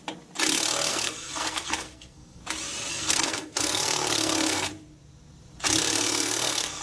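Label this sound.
impact wrench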